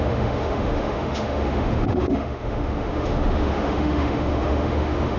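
A steady machine hum with a few light clicks and a short knock, with a little ringing, about two seconds in.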